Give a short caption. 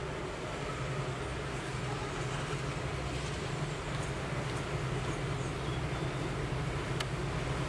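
GWR Manor class 4-6-0 steam locomotive approaching and passing close.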